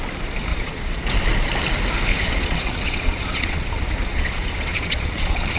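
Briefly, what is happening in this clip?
Water splashing and lapping at a sea kayak's hull as it is paddled through light chop, with scattered small splashes and drips, over a steady low rumble.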